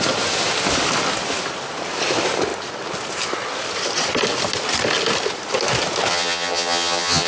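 Footsteps crunching through dry leaf litter and sticks on the forest floor, uneven and irregular, with sharper cracks of snapping twigs from about four seconds in.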